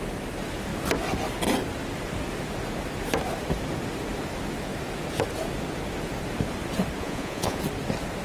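Sharp, irregular knocks, about seven in all, spaced a second or two apart over a steady hiss.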